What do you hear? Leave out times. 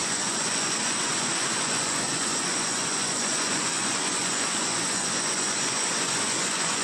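Steady outdoor background hiss with two faint, steady high-pitched tones running through it; no heron call is heard.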